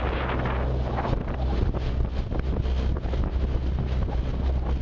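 Wind buffeting the microphone over the steady low hum of a motor launch's engine running alongside a rowing eight.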